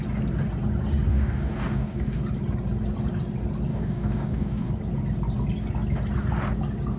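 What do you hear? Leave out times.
Aquarium filter and air bubbler running: water dripping and bubbling over a steady low hum, with scattered light clicks.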